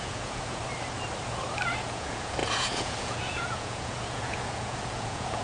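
Savannah cat making a few faint, short chirping meows, about one and a half seconds in and again a second and a half later, with a brief rustle in between.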